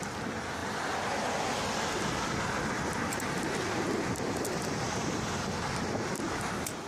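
Wind buffeting a phone's microphone on a moving bicycle: a steady low rush that eases a little near the end.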